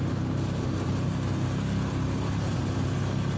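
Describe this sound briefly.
ATV engine running steadily while the quad bike is ridden.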